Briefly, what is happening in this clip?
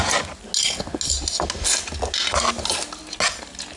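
Close-miked eating: metal forks clinking and scraping on a metal tray and a ceramic bowl, with noodle slurping and chewing in between. The sharp clicks come irregularly, bunching into busy runs several times.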